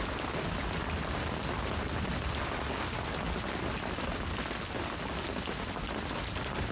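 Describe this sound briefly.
Steady rain falling on the forest, with many close individual drops ticking sharply through the even hiss.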